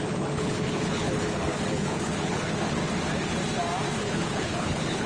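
Street-sweeping truck running steadily, with people talking around it.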